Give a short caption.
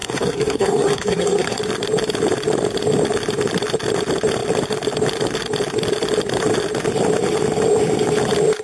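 Loosened handlebar camera tripod rattling and buzzing as the bicycle rides over a rough path, with a steady mid-pitched hum and many quick clicks.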